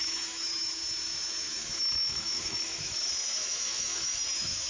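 Esky Honey Bee King 2 electric RC helicopter in flight: a steady high-pitched whine from its electric motor and gears over the whir of the rotor blades.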